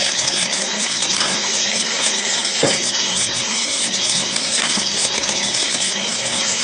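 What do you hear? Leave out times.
Angus beef steak sizzling on the ridged plate of an electric grill: a steady frying hiss with a few small pops.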